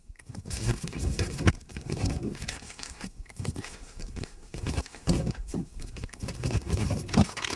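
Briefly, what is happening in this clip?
Paper rustling and crinkling as a sheet is signed against a man's back, mixed with rubbing and bumping on a hand-held microphone.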